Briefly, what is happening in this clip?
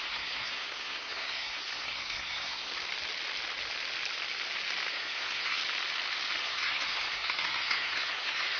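Splash pad water jets spraying, with the water spattering steadily onto the wet pad.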